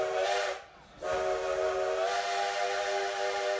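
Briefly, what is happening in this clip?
Steam locomotive No. 110's chime whistle sounding several tones at once, blown as two long blasts, one short and one long: the standard grade-crossing signal. After the last blast, the train's running noise continues.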